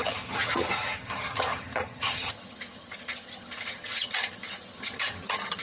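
Sharp clicks and metallic clinks as a steel D-ring picture hanger is screwed onto the edge of a wooden panel, loudest in a short cluster about four seconds in. A low steady hum runs underneath.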